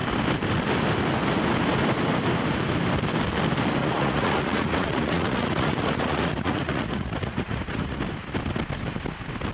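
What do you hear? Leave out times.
Wind buffeting the microphone, a gusty rushing noise that rises and falls.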